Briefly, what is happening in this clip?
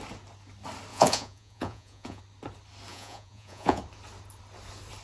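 Soft clothing and bag rustling with a few light knocks as a person takes off a tote bag, a backpack and a jacket.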